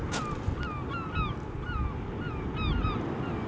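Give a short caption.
Several gulls calling over and over in short, hooked notes, many calls overlapping, over a steady low rush of wind and surf.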